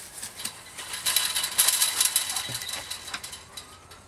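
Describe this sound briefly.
Chain-link fence rattling and jingling as a dog squeezes out underneath it, with scraping and rustling in the grass and dry leaves.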